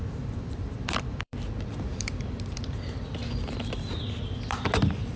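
Short clicks and knocks of makeup items being handled, a few about half a second in and a louder cluster near the end, over a steady low room hum.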